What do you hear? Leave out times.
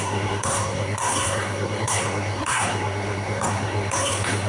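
Stainless steel mixing bowl clinking and tapping as shrimp are tossed in marinade.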